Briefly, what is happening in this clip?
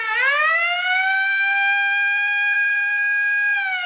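Federal Signal Model A electromechanical siren sounding a short alert.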